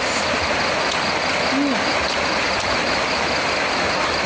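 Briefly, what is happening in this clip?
Night ambience: a steady hiss with an insect trilling on a high pulsing note and a few faint clicks.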